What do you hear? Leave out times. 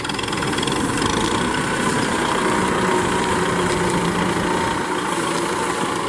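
Kubota M6040SU tractor's diesel engine running steadily under load as it pulls a mounted disc plough through the field.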